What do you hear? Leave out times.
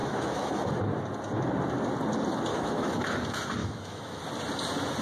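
Heavy thunderstorm rain falling steadily.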